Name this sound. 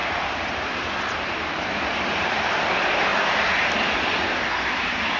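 jet engine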